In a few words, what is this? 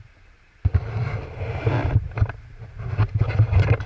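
wind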